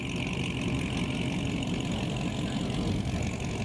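A car engine idling with a steady, low rumble.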